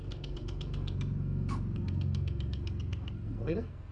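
Two rapid runs of phone camera shutter clicks, about ten a second, as photos are taken in bursts, over a steady low hum.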